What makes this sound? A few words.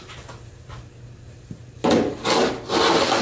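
snow shovel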